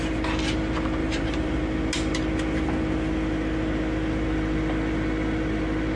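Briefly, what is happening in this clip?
Ninja countertop air fryer oven running with a steady, even hum from its fan. A few light ticks sound over it.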